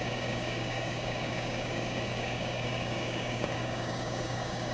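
Steady hiss of a hand torch's flame heating a copper pipe joint for soldering, over a steady low hum.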